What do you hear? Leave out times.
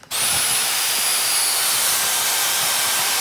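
Dyson cordless handheld vacuum running.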